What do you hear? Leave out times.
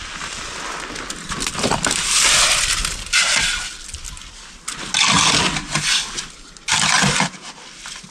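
A shovel scraping and scooping wet cement mortar out of a wheelbarrow and spreading it along a course of concrete blocks. It comes as a run of separate gritty scrapes, with several louder strokes spread through.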